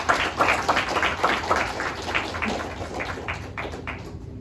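Applause from a small audience, many separate hand claps, dying away about three and a half seconds in.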